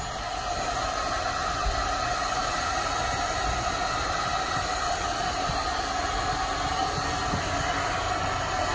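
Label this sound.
heat gun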